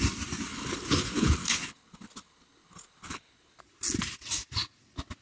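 Baby's breathy grunts and squeaky vocal noises, his 'whale sounds', with the wet mouthing of fists and teether. One long spell of noises, then a pause, then a shorter spell about halfway.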